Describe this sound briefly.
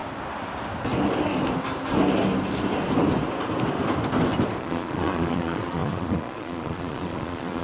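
Large Caterpillar hydraulic excavator's diesel engine working under load as its rock bucket digs into a pile of broken rock.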